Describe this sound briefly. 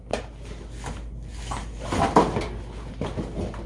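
Gordon Setter tearing and chewing a corrugated cardboard box.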